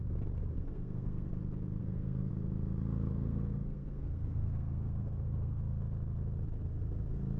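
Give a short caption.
Harley-Davidson Electra Glide V-twin engine running while the motorcycle is ridden. The engine note holds steady.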